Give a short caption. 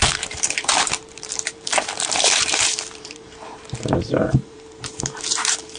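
Foil wrappers of Panini Select soccer card packs crinkling and tearing as they are ripped open and handled, a run of sharp crackles in clusters with a couple of brief quieter spells.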